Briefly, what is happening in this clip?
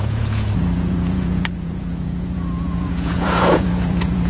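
A steady low motor drone.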